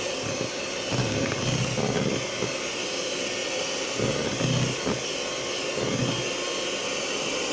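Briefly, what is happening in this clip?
A few light knocks and clinks.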